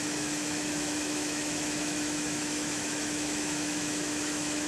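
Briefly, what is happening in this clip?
CNC router trimming the edge of a vacuum-formed plastic part: the spindle runs with one steady tone over a loud, even machine noise.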